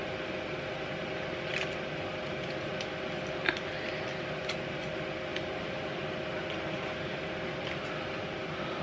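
Steady machine hum with a low, even tone running under it, and a few light clicks, the sharpest about three and a half seconds in.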